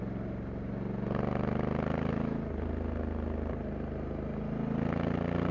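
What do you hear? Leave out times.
Honda Africa Twin 1100 DCT's parallel-twin engine under way, its note rising under throttle and dropping back several times as the dual-clutch gearbox shifts itself in D mode.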